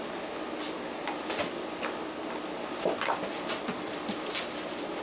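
A mother dog and her six-week-old puppies playing on a vinyl floor and blanket: scattered light ticks and taps of claws and paws, with a few brief louder scuffles.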